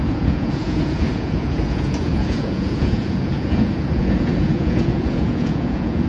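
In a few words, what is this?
passenger train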